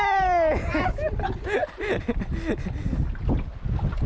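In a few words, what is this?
shout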